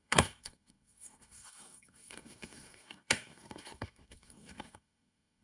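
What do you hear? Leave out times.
Hands handling and opening a plastic DVD case: irregular rustling, scraping and crinkling of plastic with several sharp clicks.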